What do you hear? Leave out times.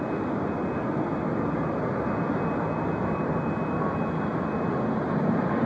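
Jet airliners taking off and climbing out: a steady, continuous jet engine rumble with no single sharp event, interrupted briefly where the recording cuts from one departure to the next.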